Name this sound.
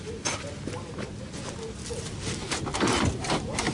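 truck bumper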